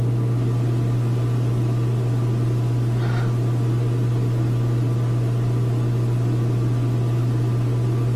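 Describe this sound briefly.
Steady low hum with an even hiss over it, unchanging throughout.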